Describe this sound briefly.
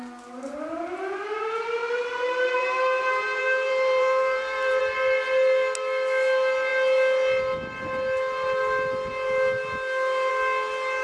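HELIN VS6 vertical high-tone siren, a motor-driven 11-port rotor siren built around the 1930s, sounding a fire brigade alarm.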